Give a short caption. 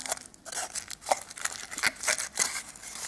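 Thin foil wrapper being torn and peeled off a chocolate egg.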